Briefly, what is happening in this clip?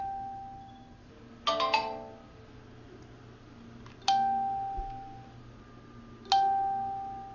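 Facebook notification chimes from a computer, each signalling a newly arrived chat message.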